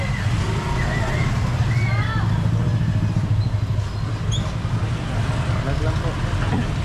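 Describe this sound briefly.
Street ambience: small motorcycle and motorcycle-tricycle engines rumble steadily close by, with scattered voices in the background and a few light knocks.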